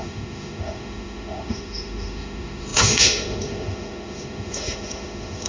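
A single sharp gunshot from a scoped hunting rifle about two and a half seconds in, followed by a faint steady ringing tone that lasts about three seconds.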